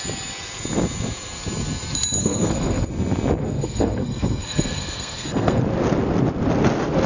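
A handlebar bicycle bell rung, its high ring lingering, struck again about two seconds in and once more near the end. Under it runs a continuous rumble of wind and road noise from riding.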